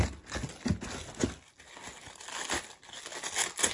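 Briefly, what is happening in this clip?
Romaine lettuce leaves being snapped off the head and torn apart by hand: an irregular run of crisp crackles and tearing, with a few dull bumps.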